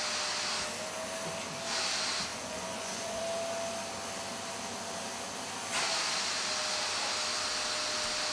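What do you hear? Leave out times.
Vacuum cleaner running steadily: a motor whine over a rushing hiss. The hiss drops and returns several times as the airflow changes.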